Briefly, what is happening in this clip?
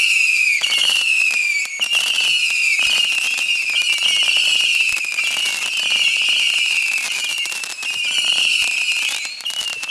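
A 750-shot Saturn missile battery firing.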